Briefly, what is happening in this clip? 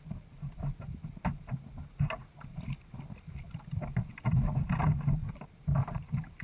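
Water rushing and slapping against the hull of a Hobie Adventure sailing kayak moving under sail through choppy water, with wind buffeting the microphone.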